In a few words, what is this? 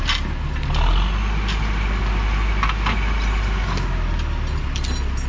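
skidder engine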